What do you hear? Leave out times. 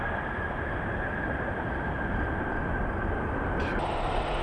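Jet engines of a Boeing 777 freighter at takeoff thrust, a loud steady rushing noise through the takeoff roll and climb-out, broken by a few abrupt changes where the recording is cut.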